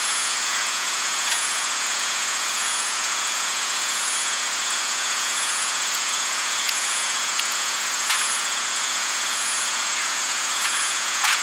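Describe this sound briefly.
Night insects trilling steadily.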